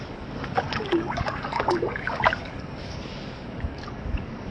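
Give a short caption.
Wooden canoe being paddled on calm water.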